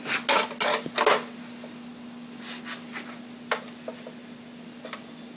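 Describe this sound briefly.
Handling noise.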